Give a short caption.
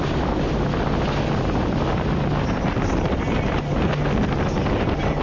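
Outboard-powered center-console boat running at speed: a steady engine drone under heavy wind buffeting on the microphone and the rush of water off the hull.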